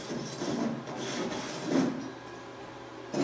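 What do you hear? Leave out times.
Steel wire brush scrubbing the slag and spatter off a fresh flux-core weld bead on steel plate, in bursts of quick strokes.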